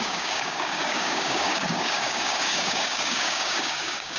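Choppy water washing and lapping against the shore, with wind on the microphone; near the end, splashing as someone wades through the shallows.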